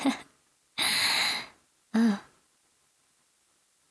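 A young woman's soft breathing and sighing: a short breath at the start, a breathy sigh about a second in that fades out, and a brief voiced sound just after two seconds.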